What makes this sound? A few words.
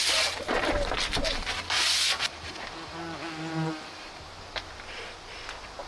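scraping plywood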